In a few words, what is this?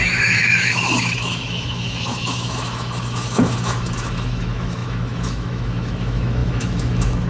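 steam wand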